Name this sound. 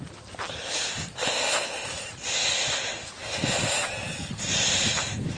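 footsteps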